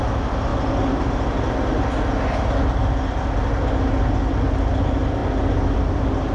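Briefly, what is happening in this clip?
Diesel semi-truck engine idling steadily, a constant low drone with a steady hum.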